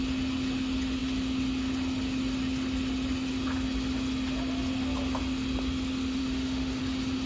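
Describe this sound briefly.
Steady machine-like hum with one constant low tone over a low rumble, unbroken throughout.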